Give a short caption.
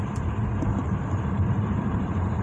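Ford Mustang GT's 5.0-litre V8 running at low speed, heard from inside the cabin as a steady low engine note.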